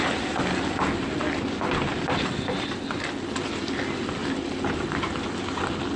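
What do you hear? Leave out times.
Spinach, tomato and onion filling sizzling steadily in oil in a pan on the stove, with scattered clicks of a utensil against the pan as it is stirred. The vegetables are softened and cooked down to a purée-like mix, ready to come off the heat.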